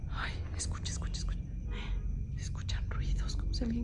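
Hushed whispering voices, breathy and without clear pitch, with a few short clicks, over a steady low hum.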